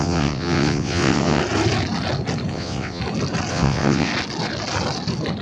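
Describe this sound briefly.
Wind rushing over the microphone of a moving motorcycle, mixed with its engine and tyre noise on the road, steady and buffeting throughout.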